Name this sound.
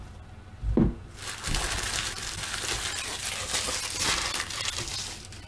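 foil wrapper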